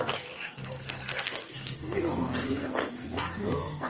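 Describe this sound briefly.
Indistinct background talk from people nearby, faint and coming and going, with no clear words.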